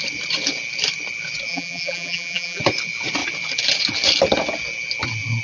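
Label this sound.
crickets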